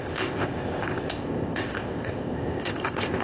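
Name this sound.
paper handling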